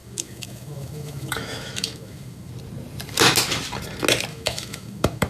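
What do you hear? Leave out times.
Metal fork whisking beaten eggs in a ceramic bowl. A few scattered clinks of the fork on the bowl come first.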